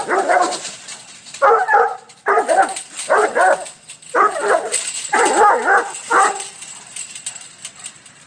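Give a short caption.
Central Asian Shepherd dog (Alabai) barking at a ram through a chain-link fence.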